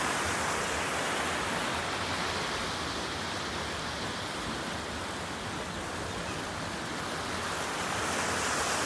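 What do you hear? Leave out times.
Rushing water of a small waterfall cascading over rocks, a steady full hiss.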